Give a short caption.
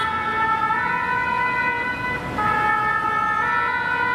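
Paris fire brigade two-tone siren, the 'pin-pon' switching steadily back and forth between two notes, over the hum of city traffic. The background changes abruptly a few times where shots are cut together.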